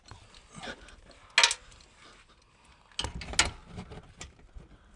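Ratchet and socket clinking and clicking on a 10 mm nut on the exhaust mounting as it is fitted and worked: a sharp metallic click about one and a half seconds in, then a short cluster of clicks a little past halfway.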